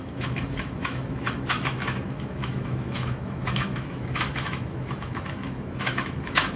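A 2x2 puzzle cube being turned quickly by hand: rapid, irregular clicking and clacking of its plastic layers.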